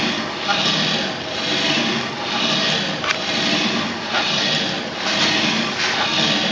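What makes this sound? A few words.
pen on paper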